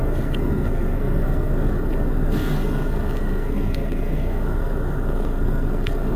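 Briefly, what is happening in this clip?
Mercedes-Benz Citaro city bus engine idling steadily at a stop, with a few sharp clicks.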